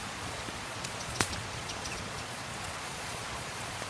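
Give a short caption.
A wood campfire crackling and a person crunching crisps: a few sharp crackles and crunches over a steady hiss.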